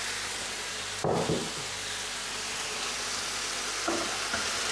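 Chicken and vegetables frying in a pan with a steady sizzle. One sharp knock sounds about a second in, and near the end a wooden spoon starts touching the pan with small clicks as stirring begins.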